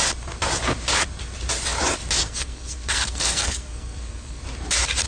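A plastic spreader mixing and smearing body filler and hardener on cardboard: a quick, irregular series of short scraping strokes, with a louder scrape near the end.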